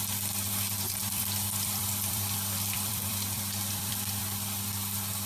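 Chopped garlic sizzling in hot oil in a nonstick frying pan, with scattered small crackles as a spatula stirs it, over a steady low hum.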